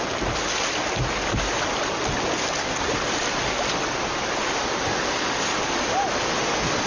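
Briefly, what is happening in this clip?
Fast river water rushing and splashing against a kayak running a riffle, heard from a camera mounted on the boat, with scattered sharper splashes.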